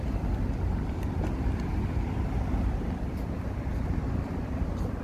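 City street ambience: steady traffic noise with a low, fluttering rumble of wind on the phone's microphone, and a few faint ticks.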